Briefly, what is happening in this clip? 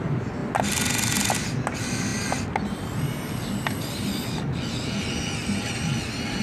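Radio-controlled Komatsu PC1250 model excavator's small electric motors and plastic gearboxes whirring as the upper body slews around, the whine wavering in pitch.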